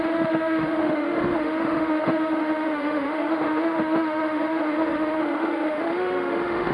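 FPV quadcopter's electric motors and propellers whining steadily, heard from the onboard camera, with frequent crackles. The pitch wavers with the throttle and climbs and shifts near the end as the drone dives.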